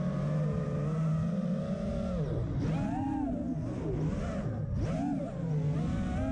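Mini FPV quadcopter's brushless motors and propellers whining loudly. Steady at first, then swooping rapidly up and down in pitch with throttle changes for several seconds, then steady again near the end.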